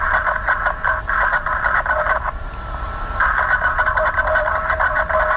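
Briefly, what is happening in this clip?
Metallic scraping noise over a recorded aircraft radio transmission: a tinny, narrow-band crackle of rapid irregular scratches.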